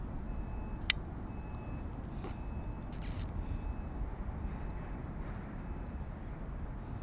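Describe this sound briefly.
Steady low rumble of a large car ferry under way in the harbour.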